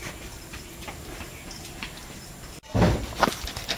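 Metal spatula working a thick coconut-and-sugar mixture in an aluminium wok. Faint scraping at first, then a couple of louder knocks and scrapes against the pan near the end.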